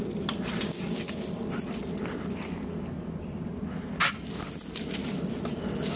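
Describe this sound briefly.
Greyhound sprinting and spinning over dirt and dry leaves, paws scuffing and thudding, with a few sharp knocks as she dashes by, over a steady low hum.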